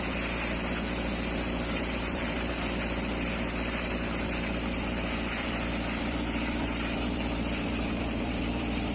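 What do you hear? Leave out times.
Yoddha multicrop thresher running steadily, driven through the PTO by a Swaraj 724 XM Orchard tractor whose engine holds a constant speed under load.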